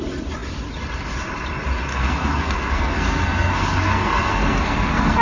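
Delivery truck approaching along the street, its engine and tyre noise getting steadily louder, with a brief horn toot near the end.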